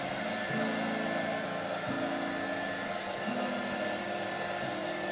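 Handheld heat gun blowing steadily over wet acrylic pour paint, its fan running with a faint steady whine.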